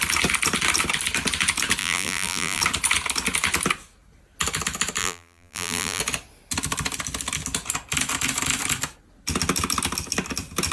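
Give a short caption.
Fast typing on a Keychron K2 mechanical keyboard, a dense run of key clicks broken by a few brief pauses. First the board is heard stock; later it is heard modded with Gateron Milky Yellow Pro switches, XDA keycaps, gasket mount, foam and tape mod.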